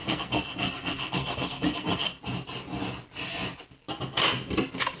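A coin scraping rapidly back and forth across a scratch-off card on a table, rubbing off the scratch coating; the scraping thins out to separate strokes about halfway through, with a few louder scuffs near the end.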